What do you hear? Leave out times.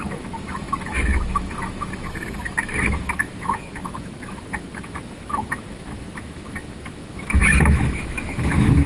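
Water lapping and splashing against the hull of a radio-controlled yacht, heard from a camera on its deck.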